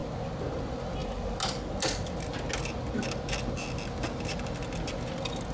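Hands working the wiring and plastic connectors inside an air conditioner's electrical box: two sharp clicks about one and a half seconds in, then a string of small irregular clicks and light rattles.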